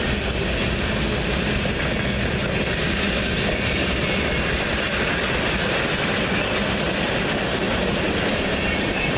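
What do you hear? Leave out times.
Freight cars rolling past with wheel clatter and rumble. After a cut, a Reading and Northern EMD diesel locomotive's horn sounds the grade-crossing signal, long, long, short, long, over the low rumble of the approaching locomotives.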